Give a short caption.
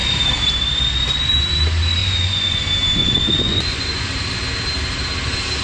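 A motor running with a steady high-pitched whine over a low rumble.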